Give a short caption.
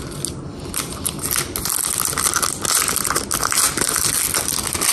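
Foil wrapper of a Panini Recon basketball card pack being torn open and crinkled by hand.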